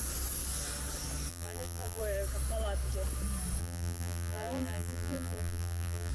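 Soft, brief snatches of people's voices over a steady low rumble.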